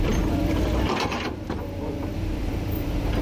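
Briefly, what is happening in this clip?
Diesel engines of a JCB backhoe loader and a stuck Tata tipper truck running steadily as the backhoe's bucket pushes the truck from behind.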